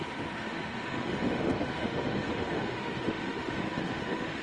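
Utility line truck's engine running steadily, with a constant whine over it, while the truck's hydraulic boom hoists a pole-mount transformer.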